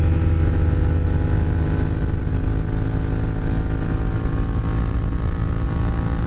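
Yamaha MT-07's parallel-twin engine running hard in sixth gear at highway speed, accelerating steadily so its note climbs slowly.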